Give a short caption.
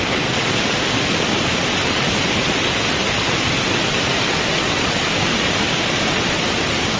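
Multi-blade stone slicing machine running, its row of diamond saw blades cutting through a thick stone block under cooling water spray: a steady, even rush of water and grinding that does not change.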